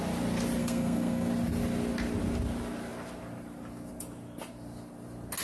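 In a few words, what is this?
machine hum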